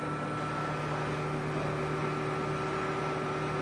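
A ship's engine running steadily: an even low hum with a faint high steady whine over it.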